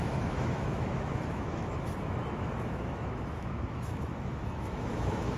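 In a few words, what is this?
truck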